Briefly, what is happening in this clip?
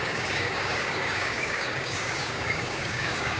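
A large troop of long-tailed macaques squealing and shrieking in a mass fight: many overlapping high calls at once, over a steady low rumble of waiting traffic.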